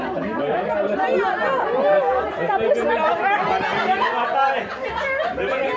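Several people talking over one another at once: overlapping chatter of a small crowd, with no single voice standing out.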